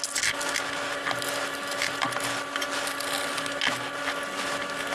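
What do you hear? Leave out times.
Handling noise: scattered light clicks and knocks of small metal parts, tools and plastic packaging being moved about on a work mat, over a steady faint hum.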